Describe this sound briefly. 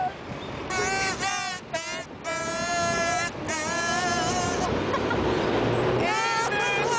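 Blue plastic kazoo hummed through, playing a tune in buzzy held and sliding notes.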